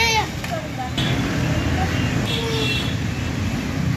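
A young child's high, drawn-out vocal sound gliding down and trailing off in the first half second, then a steady low rumble of outdoor background noise with faint voices.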